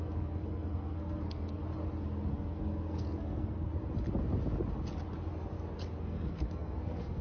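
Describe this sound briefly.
A steady low mechanical hum with several steady tones dominates. Above it are a faint hiss and scattered small ticks, as of light rain falling near the microphone.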